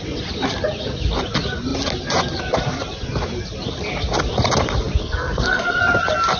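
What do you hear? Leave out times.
Sneakers scuffing and tapping irregularly on a concrete rooftop during boxing footwork.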